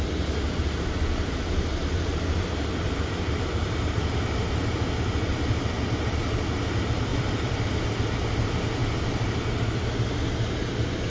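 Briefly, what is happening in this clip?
Steady low rumble of a pickup truck's engine and road noise heard from inside the cab at slow town speed.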